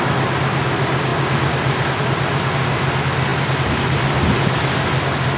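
Steady rushing wind noise on the microphone, with a low steady hum underneath.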